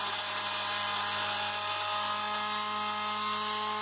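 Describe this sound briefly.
Electric mixer-grinder running steadily, its small jar grinding roasted chickpeas and poppy seeds into powder.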